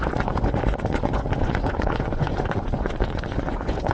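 Pot of beef short-rib broth at a rolling boil, bubbling loudly and continuously with rapid irregular pops.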